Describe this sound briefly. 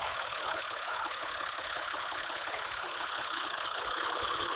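Tractor diesel engines running together, a steady mechanical sound with no let-up.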